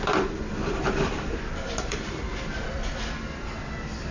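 A few soft computer mouse clicks over quiet room tone, a clear one just after the start and fainter ones about a second and two seconds in.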